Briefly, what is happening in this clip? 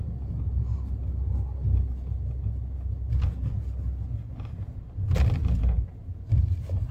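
Road noise inside a moving car.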